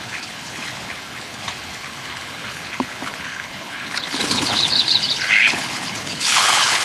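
A duck flushing from the lake shore: a quick rapid flurry about four and a half seconds in, a short quack, then about a second of splashing as it lands on the water.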